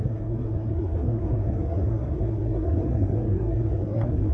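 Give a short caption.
Concrete mixer truck's diesel engine running with a steady low rumble, its pitch drifting slightly up and down, with a few light clicks scattered through.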